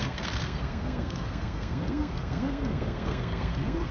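Indistinct voices murmuring close by, in short rising and falling phrases, over a steady low outdoor rumble. There is a brief rustle right at the start.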